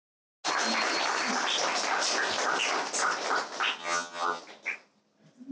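Audience applauding, cutting in suddenly about half a second in, then thinning to a few scattered claps and dying away near the end.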